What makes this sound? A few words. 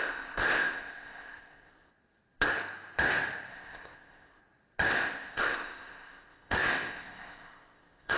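pistol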